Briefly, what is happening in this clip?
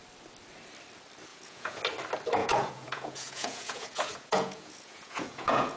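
Irregular knocks and clatters of hard objects being handled, with a few longer scraping or rustling bursts between them.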